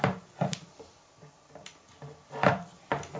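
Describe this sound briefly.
K'nex plastic rods and connectors clicking and snapping together as a model is built by hand.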